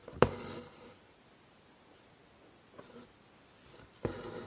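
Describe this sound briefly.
An embroidery needle pushed through fabric stretched tight in a hoop and the thread pulled through after it, while working satin stitch.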